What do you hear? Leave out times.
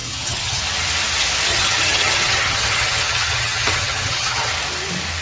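Chicken and vegetables sizzling in a frying pan in a soy-and-hot-sauce glaze as the sauce cooks down and thickens, stirred and scraped with a wooden spatula.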